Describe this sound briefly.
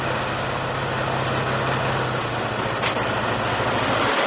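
Mercedes-Benz truck's diesel engine running steadily just after starting.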